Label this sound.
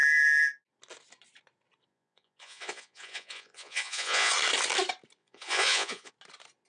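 balloon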